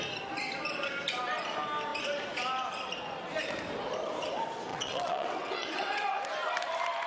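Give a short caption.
A basketball being dribbled on a hardwood gym floor during live play, with players and spectators shouting and talking throughout, echoing in a large gym.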